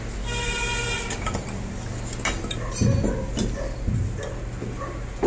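Scattered knocks and clinks of wooden offcuts and hand tools being handled on a concrete floor. A short ringing tone sounds about half a second in.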